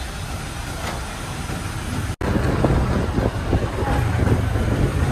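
Truck engine and street traffic running steadily. The sound cuts out for an instant about two seconds in, then comes back as riding along behind the truck: a heavier engine and road rumble with wind buffeting the microphone.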